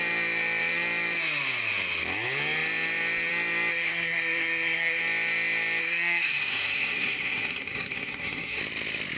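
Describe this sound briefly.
Maruyama 23cc two-stroke brush cutter engine on test.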